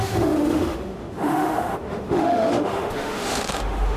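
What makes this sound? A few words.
tiger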